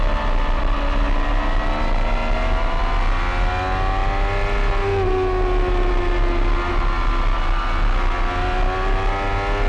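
Race motorcycle engine running hard at high revs, heard from on board with the bike at speed. The pitch rises and falls slowly with a brief dip about five seconds in.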